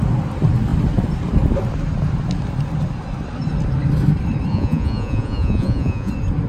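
A Bernmobil Be 4/8 articulated low-floor tram passing close on a curve: a steady low rumble of its wheels and running gear on the rails. About five seconds in, a faint wavering high tone comes and goes for about two seconds.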